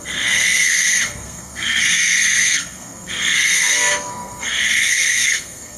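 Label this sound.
barn owl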